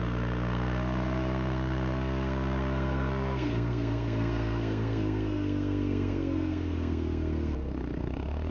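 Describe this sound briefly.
Quad bike (ATV) engine running hard under heavy throttle.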